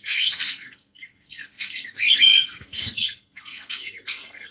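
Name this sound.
cockatiel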